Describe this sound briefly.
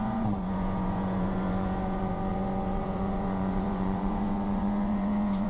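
Seat Leon Cup race car's turbocharged four-cylinder engine at high revs, heard from inside the stripped cabin.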